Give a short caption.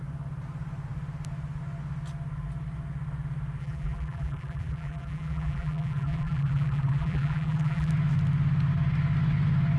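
WDP4B diesel locomotive's EMD 16-cylinder two-stroke engine approaching: a steady low drone that grows steadily louder.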